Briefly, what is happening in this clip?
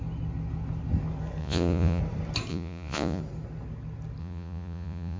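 Steel compartment doors on a utility truck body being opened and shut: a few sharp metal clunks and latch clicks.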